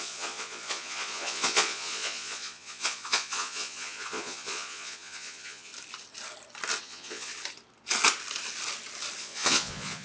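Clear plastic wrapping crinkling and rustling, with scattered sharp knocks and taps, as a full-size football helmet is unpacked from its bag and box. There are brief pauses just after the start and about seven and a half seconds in.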